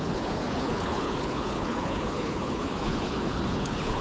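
Ocean surf washing onto the beach: a steady rush of breaking waves, with wind buffeting the microphone.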